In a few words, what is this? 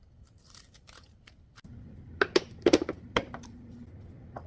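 food preparation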